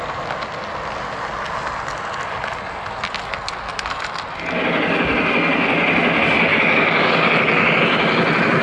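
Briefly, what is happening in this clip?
O-gauge model freight cars rolling past on three-rail track, wheels rattling with sharp clicks over rail joints.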